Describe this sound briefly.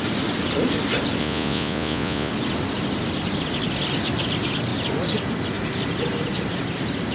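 Steady outdoor background noise with small birds chirping, and two or three faint clicks.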